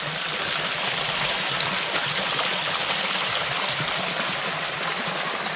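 Small woodland stream running over a low rock ledge into a shallow pool: a steady rush and splash of water.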